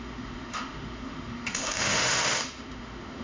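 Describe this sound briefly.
A welder tack-welds a stainless-steel exhaust tailpipe.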